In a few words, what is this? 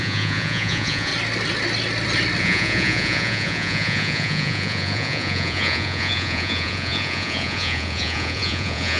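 diesel engine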